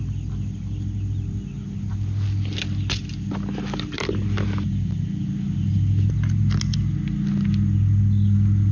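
A steady low mechanical hum runs throughout, with a few sharp clicks and light clatter of hand tools being handled, including a drill bit taken from its case.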